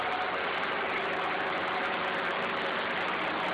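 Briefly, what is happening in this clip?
Ferrari Fox front-deck ride-on mower running steadily while it cuts tall grass, its engine drone unbroken and loud.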